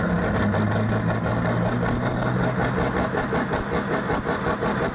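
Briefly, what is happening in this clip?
Pulling tractor's engine running loud with a fast, even firing beat.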